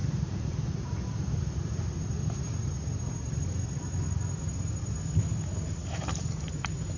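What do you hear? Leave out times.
Outdoor ambience of a steady high insect drone over a low, steady rumble.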